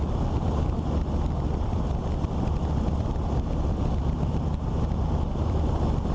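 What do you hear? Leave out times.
A vehicle's engine running steadily at road speed, its low hum constant, with wind rushing over the microphone.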